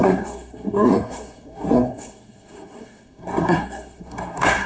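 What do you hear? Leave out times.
Fabric scissors cutting through several layers of folded fabric.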